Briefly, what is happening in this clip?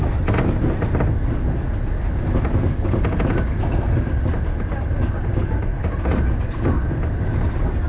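Electric commuter train running at speed, heard from inside the front of the car: a steady low rumble from the wheels and running gear, with irregular clacks as the wheels cross rail joints and switches.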